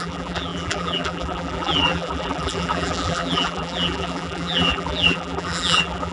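A bird calling over and over with short, high chirps that each slide downward, about ten of them at uneven intervals.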